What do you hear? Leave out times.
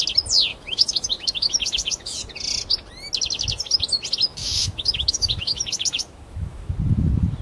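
Male European goldfinch of the parva race singing from its cage.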